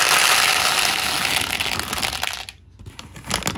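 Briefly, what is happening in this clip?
Dried chickpeas pouring out of a plastic bag into a plastic bowl. A few clicks as the first peas drop.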